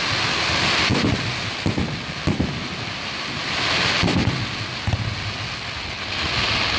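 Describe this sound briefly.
Aerial fireworks display: shells bursting in a rapid series of sharp bangs.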